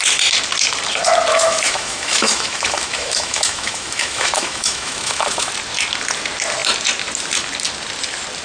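Puppies suckling at their mother's teats: an irregular run of small wet smacking clicks, several a second, with a brief squeak about a second in.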